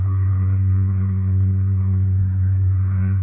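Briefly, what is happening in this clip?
Super 70 flex-wing microlight trike's pusher engine and propeller running steadily in flight, a constant loud low hum.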